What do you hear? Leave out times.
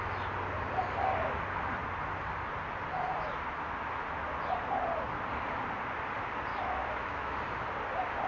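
Dove cooing.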